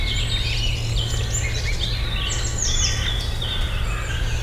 Königsheide, Berlin, spring morning forest ambience at the pond, distant city sounds
(Sony PCM D50 DPA4060)